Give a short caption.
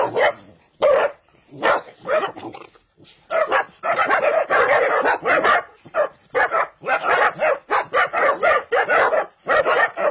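Vizsla puppies and dogs barking and yipping over and over, many short barks in quick succession.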